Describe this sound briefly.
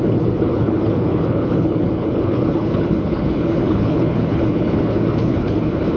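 Steady cabin drone of a Boeing 737-900ER taxiing, its CFM56-7B jet engines at low taxi power, heard from inside the cabin. A low, even rumble with no rise in power.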